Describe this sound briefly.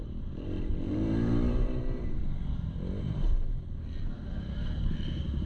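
2019 Kawasaki KX250 motocross bike's four-stroke single-cylinder engine ridden hard on a dirt track, revving up and dropping off again and again as it climbs through the gears and backs off for corners and jumps.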